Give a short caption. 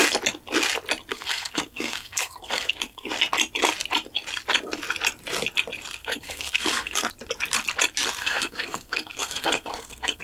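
Close-miked eating sounds.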